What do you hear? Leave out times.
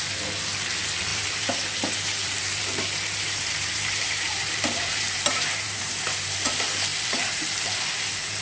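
Chicken and potato pieces sizzling in hot oil in a frying pan, with a metal spatula scraping and tapping against the pan now and then.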